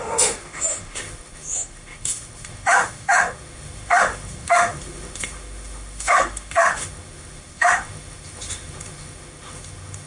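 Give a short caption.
A dog barking.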